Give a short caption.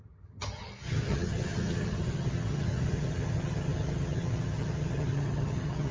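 1975 Dodge Ramcharger's engine cold-starting.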